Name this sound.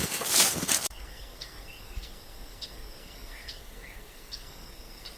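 footsteps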